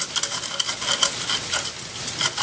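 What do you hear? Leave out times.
Ratchet wrench clicking fast and irregularly as a 12 mm deep-well socket on an extension backs a glow plug out of the diesel's cylinder head.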